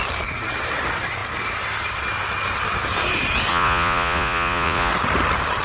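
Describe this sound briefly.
Riding along a road on a motorbike: engine running with wind rushing over the microphone, and a thin high whine over it for much of the time.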